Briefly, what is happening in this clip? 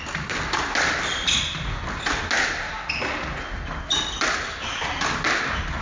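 A squash rally: the ball knocks sharply off rackets and the court walls in a quick, irregular string of impacts, mixed with short high squeaks of shoes on the wooden court floor.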